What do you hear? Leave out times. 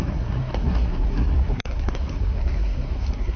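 Vehicle driving on a dirt road, heard from inside the cab: a steady low rumble of engine and tyres.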